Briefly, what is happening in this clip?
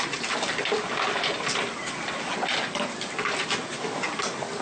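Dogs eating from plastic slow-feeder and puzzle bowls: faint, irregular clicks and rattles of food and muzzles against the bowls.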